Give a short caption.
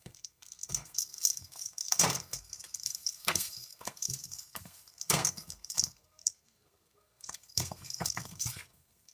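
A five-month-old kitten playing wildly inside a cardboard box under a wire grid panel: irregular bursts of scratching, rustling and knocking, with metallic rattling and jingling.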